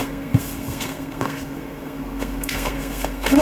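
A deck of tarot cards shuffled by hand: scattered soft flicks and snaps of the cards, with speech starting near the end.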